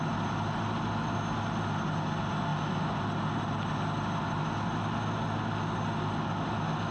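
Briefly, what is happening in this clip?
Turbine engine of an unlimited racing hydroplane at speed, heard onboard. A steady high whine and a low drone sit over a loud, continuous rush of noise.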